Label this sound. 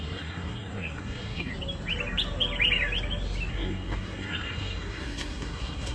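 bird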